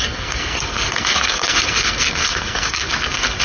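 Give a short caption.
A cleaver blade scraping the scales off a whole red fish on a wooden cutting board.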